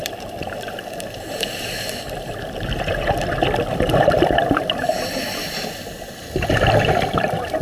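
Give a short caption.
A scuba diver's regulator breathing underwater.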